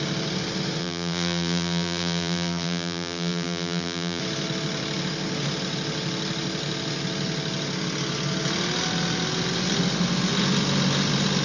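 Compact tractor engine idling steadily, its pitch shifting slightly a couple of times, then running louder near the end as the tractor starts to move.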